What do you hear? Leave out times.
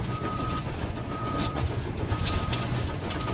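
Cat D5K2 XL crawler dozer backing up: its diesel engine and tracks running under a steady rumble.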